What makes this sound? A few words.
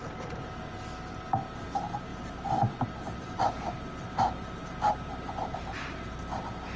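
egg handling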